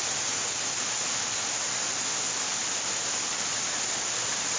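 Steady heavy rain falling: a continuous even hiss with no breaks or separate drops standing out.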